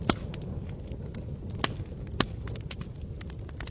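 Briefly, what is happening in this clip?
Wood fire crackling: a steady low rumble of flames under sharp pops at irregular intervals.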